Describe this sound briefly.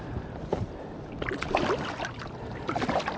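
Handling noise of a sockeye salmon being worked out of a dip net's mesh and handled on the bank: irregular rustles and knocks at uneven intervals over a steady background wash.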